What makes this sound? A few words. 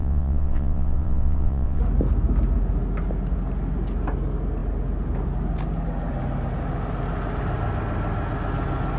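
truck engine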